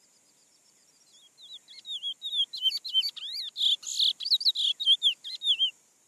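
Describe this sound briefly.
Chestnut-bellied seed finch (picolet) singing.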